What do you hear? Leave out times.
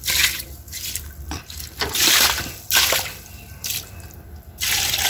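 Water splashing and sloshing in a bucket in irregular surges.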